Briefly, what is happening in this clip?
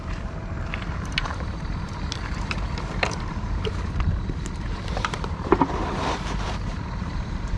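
Scattered clicks and knocks of fishing gear being handled at a parked motor scooter, over a steady low rumble.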